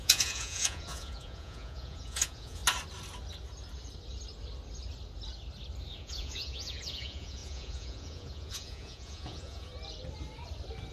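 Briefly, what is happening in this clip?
Small birds chirping off and on, with a few sharp clicks scattered through, over a steady low rumble.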